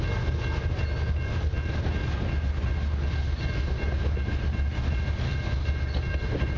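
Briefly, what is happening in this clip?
Covered hopper cars of a long freight train rolling past at a grade crossing: a steady low rumble with wheel clatter, and a few steady high ringing tones above it.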